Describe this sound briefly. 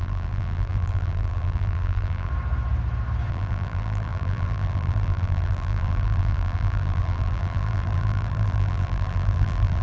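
Diesel locomotives at the head of a loaded BNSF coke train approaching, their engines' low drone growing steadily louder.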